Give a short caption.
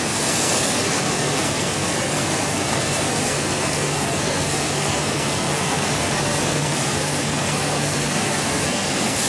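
Steady machinery noise of an automated poultry evisceration line: a continuous hiss over a low hum.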